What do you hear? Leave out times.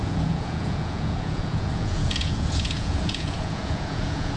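Interior of a moving Mexico City Metrobús articulated bus: a loud, steady low rumble of the bus underway. Short high rattling bursts cut in several times.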